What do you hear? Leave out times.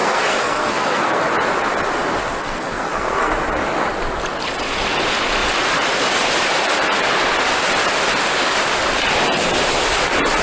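Small sea waves breaking and washing up a sandy beach.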